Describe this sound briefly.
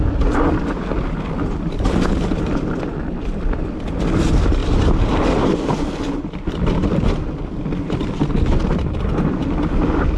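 Mountain bike ridden along a trail: rumble and rattles from the bike as it rolls over bumps, with wind on the microphone.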